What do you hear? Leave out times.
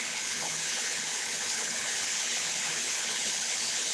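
Besan-coated potato slices shallow-frying in oil with a steady sizzle. A few light taps come from the wooden spatula against the pan as the slices are turned over.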